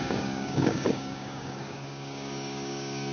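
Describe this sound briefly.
Portable fire pump engine running steadily at high revs, pumping water into the attack hoses as they fill.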